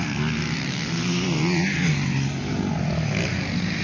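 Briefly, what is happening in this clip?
Several motocross bikes racing on a dirt track. Their engines rev up and drop back over and over as the riders work the throttle and shift through the gears, with the sounds of several bikes overlapping.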